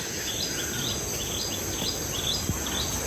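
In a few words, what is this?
forest wildlife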